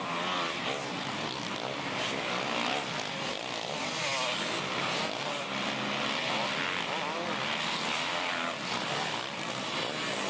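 Several motocross bikes racing together, their engines revving up and down over one another as they come through a sandy corner.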